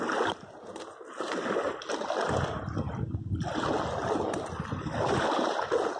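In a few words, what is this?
river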